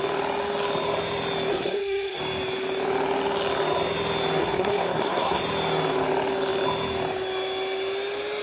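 Electric hand mixer running steadily with a constant motor whine, its beaters churning through thick, lumpy cream-cheese batter in a glass bowl. The pitch rises slightly near the end.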